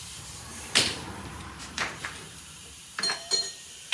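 Metal knocks and clinks from hands and tools on a car's rear suspension parts: a sharp knock about a second in, a couple of lighter clicks around two seconds, and two clinks that ring briefly near the end, over a faint steady hum.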